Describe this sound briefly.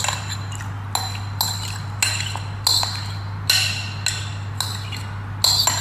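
A metal spoon knocking and scraping against a white serving bowl as curry is emptied onto a plate.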